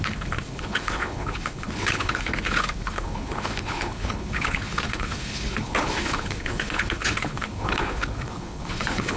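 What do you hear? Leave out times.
Computer keyboard being typed on, faintly: irregular clusters of keystrokes with short pauses between runs.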